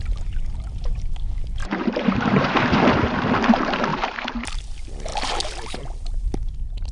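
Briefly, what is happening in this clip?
Hooked speckled trout splashing and thrashing at the water's surface in short bursts.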